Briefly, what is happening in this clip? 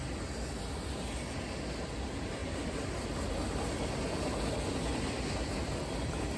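Empty open-top coal gondolas of a freight train rolling past, their steel wheels rumbling and clattering on the rails in a steady, continuous sound.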